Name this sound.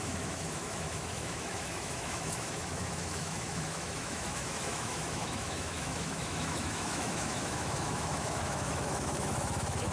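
river water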